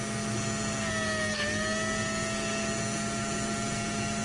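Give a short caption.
Slot car tire truer's electric motor spinning the front wheels, a steady whine with the rubber tires sanding against abrasive paper.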